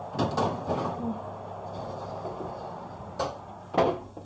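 Kitchen clatter: a few sharp knocks and clanks of cookware or utensils, the loudest just before the end, over a steady low hum.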